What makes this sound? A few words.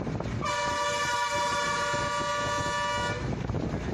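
vehicle horn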